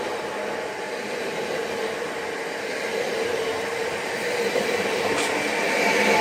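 A Koleje Dolnośląskie electric multiple unit rolling past along the platform: a steady rumble of wheels on rail with an even electric whine, and a single short click about five and a half seconds in.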